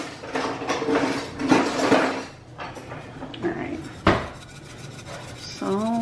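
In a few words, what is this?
spoon stirring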